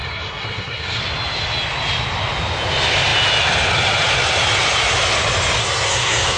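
Jet airliner's engines on the landing roll: a broad rushing noise with a thin high fan whine. It grows louder about two and a half seconds in.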